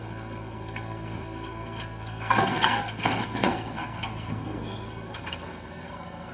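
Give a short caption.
JCB 3DX backhoe loader's diesel engine running steadily while it digs, with bursts of clattering and scraping as the bucket works the stony soil.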